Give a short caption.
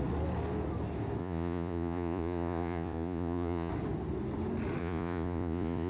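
A pack of BriSCA F1 stock cars' V8 engines revving as they race, many overlapping engine notes rising and falling.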